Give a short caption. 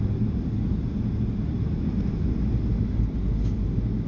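Steady low rumble of a Boeing 737's engines and airflow, heard from inside the passenger cabin during the descent to land.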